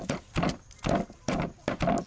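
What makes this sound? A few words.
mortar and pestle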